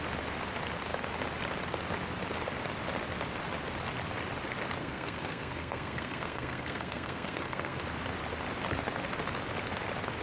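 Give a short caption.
Steady rain falling on a surface, an even patter with three louder sharp drop hits.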